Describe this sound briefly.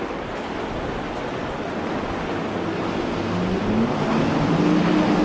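Center-console boat running at speed: a steady rush of hull spray and wake.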